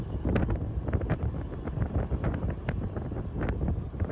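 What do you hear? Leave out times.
Wind buffeting the microphone of a camera filming from a moving car, crackling constantly over the low rumble of the car on the road.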